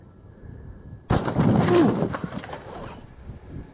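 A single 12-gauge shotgun shot firing a Brenneke Special Forces slug about a second in: one sharp blast with a trailing tail of echo.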